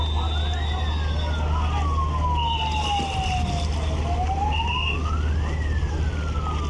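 Passenger launch's siren wailing twice, each wail rising quickly and then falling slowly over about three seconds, as the launch signals its departure from the ghat. A steady low engine hum runs underneath, and short high tones come and go.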